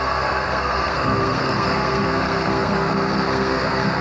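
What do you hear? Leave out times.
Large John Deere diesel tractor engine running steadily under load while packing a corn silage pile.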